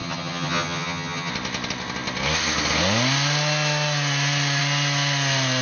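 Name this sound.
sawmill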